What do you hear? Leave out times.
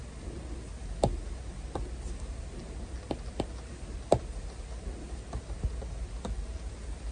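Stylus tip tapping and dabbing on an iPad's glass screen.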